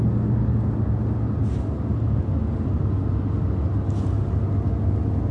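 A steady, low engine rumble with a constant hum, like a motor idling.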